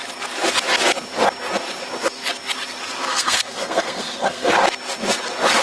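Computer keyboard being typed on and hit, making irregular clacks and knocks with a faint steady hum underneath. The hardest knock comes a little past four and a half seconds in.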